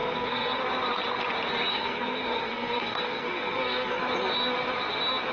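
Insects buzzing steadily in a low ambient background, with a few faint ticks about half a second in and one sharp click a little past two and a half seconds in.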